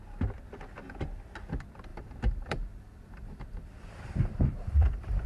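Scattered clicks from switches and controls in a car's cabin while a newly fitted climate-control unit is tested. About five seconds in, a steady low rumble starts up and keeps going.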